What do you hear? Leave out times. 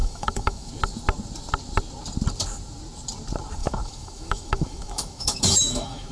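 The 1934 tram Nesa 929 running along its track, heard from the driver's cab. Irregular clicks, knocks and rattles come from the wheels and cab fittings over a low rumble.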